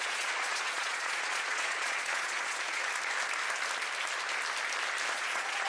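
Audience applauding steadily at the end of a choral piece.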